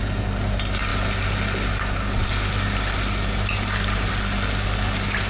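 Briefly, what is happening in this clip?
Rounds of green plantain frying in oil in a stainless steel skillet.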